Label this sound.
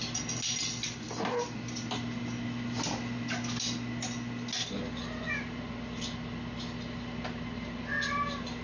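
kitten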